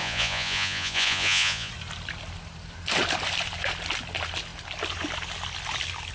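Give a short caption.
A mattock chopping into wet soil and mud is packed into a breach in an irrigation channel bank to close the water off from a flooded field. Trickling water runs throughout, broken by a few sharp blows.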